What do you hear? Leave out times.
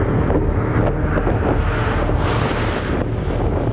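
Wind buffeting the camera microphone.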